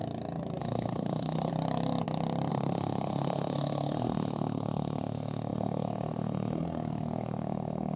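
Small boat engine running steadily at a constant pitch, growing a little louder about one and a half seconds in and easing off again.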